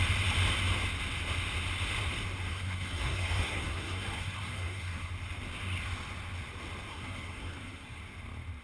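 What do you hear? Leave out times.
Wind rushing over the microphone of a moving motorcycle, with its engine and tyre noise underneath.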